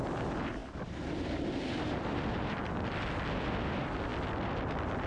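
Wind rushing and buffeting over a body-mounted camera's microphone as a snowboard slides down a snowy run, with a brief lull about a second in.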